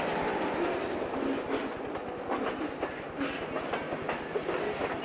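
Boxcars of a Southern Pacific local freight train rolling past, a steady rumble of wheels on rail with sharp clicks and clanks, which come more often from about one and a half seconds in.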